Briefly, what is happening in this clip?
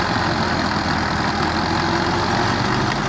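Tractor engine running steadily under load while driving a heavy-duty 48-blade rotary tiller (rotavator) through soil.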